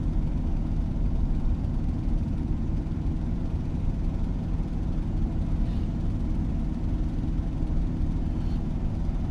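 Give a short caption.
A large engine idling steadily: a low hum that holds the same pitch throughout.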